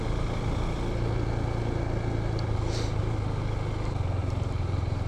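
2018 Husqvarna Svartpilen 401's single-cylinder engine running steadily at low speed as the bike is ridden, a low, even hum whose note drops slightly about four seconds in.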